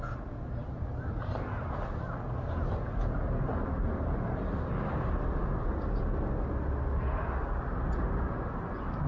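Steady, rumbling background noise picked up while on the move, heaviest in the bass, with a few sharp clicks near the start.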